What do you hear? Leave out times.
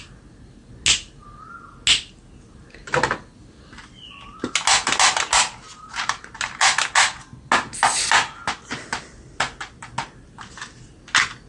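Plastic toy guns being handled.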